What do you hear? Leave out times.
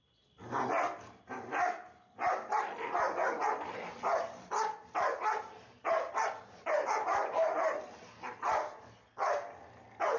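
Two Rottweilers barking and growling in rapid, near-continuous bursts as they wrestle.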